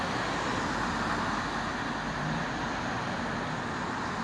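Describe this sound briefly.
Steady city street traffic noise, an even vehicle rumble and hiss with no distinct events.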